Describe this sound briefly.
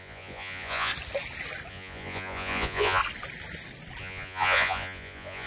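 Small wavelets lapping on a pebble-and-shell shore.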